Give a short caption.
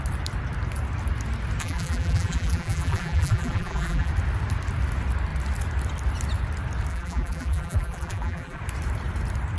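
Finches and northern cardinals pecking and cracking sunflower seeds and hopping on a bed of loose seed: many light scattered clicks and patter, over a steady low rumble.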